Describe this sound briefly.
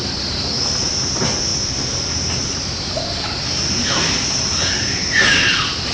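A steady, high-pitched drone of chirring insects, slowly wavering in level.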